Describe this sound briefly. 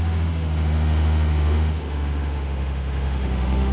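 Log skidder's diesel engine running steadily, heard from the operator's seat.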